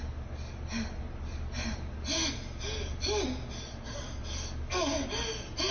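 A female anime character panting hard, with quick repeated breaths. About halfway through these turn into short strained gasps and groans, over a low steady hum.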